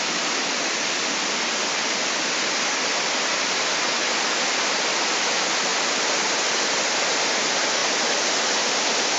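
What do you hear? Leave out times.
A waterfall pouring down over rock slabs: a steady rush of whitewater, even and hissy, with no change in level.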